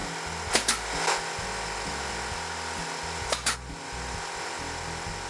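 Brad nailer firing brads into a shelf: a few sharp shots, a quick pair and a single one about a second in, then another quick pair about three and a half seconds in, over a steady background hum.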